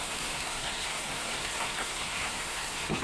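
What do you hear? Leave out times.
A steady faint sizzling hiss of food frying, with soft taps and scrapes of a metal spoon stirring coconut milk into an aluminium pot of greens.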